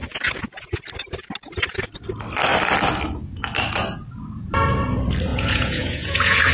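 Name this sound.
water pouring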